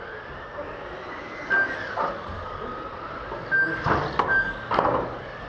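Electric GT12 (1/12-scale) RC racing cars' motors whining as they lap the carpet track, the pitch rising and falling with speed. Several sharp knocks come in from about one and a half seconds in.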